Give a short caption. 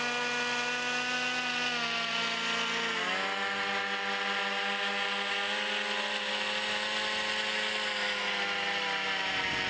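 Remote-control blimp's propeller motors running continuously, their whine rising and falling in pitch several times as the throttle changes.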